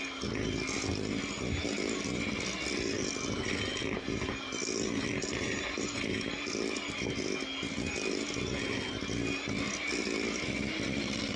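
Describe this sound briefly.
Electric hand mixer running steadily, its beaters mixing cookie dough in a stainless steel bowl.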